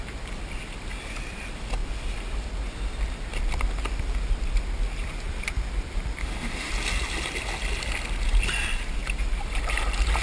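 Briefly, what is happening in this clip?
Water sloshing and splashing against a sea kayak's hull and paddle on choppy water, with a steady low wind rumble on the microphone.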